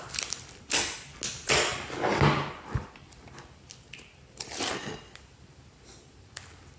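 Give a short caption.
Hands squeezing and kneading a large mass of slime.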